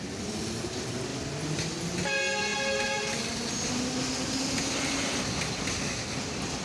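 Kyiv metro train pulling away, its traction motors whining and slowly rising in pitch over running noise. About two seconds in, the train gives one horn blast lasting about a second.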